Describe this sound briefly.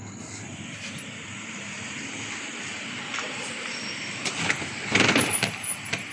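Handling noises from moving about the truck: a few light knocks.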